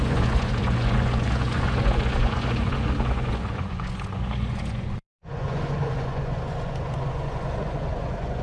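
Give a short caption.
Off-road 4x4 engines running steadily under load as they drive through deep mud.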